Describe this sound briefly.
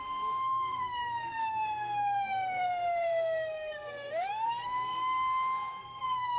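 Hydroelectric dam's warning siren wailing: a slow falling tone that cuts off.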